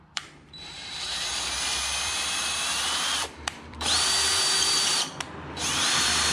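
DeWalt cordless drill spinning a thread tap through a bolt hole to chase its threads. The motor whine runs three times with short stops between; the first run speeds up slowly.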